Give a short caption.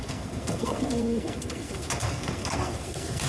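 Lahore pigeons cooing: repeated low, rolling coos.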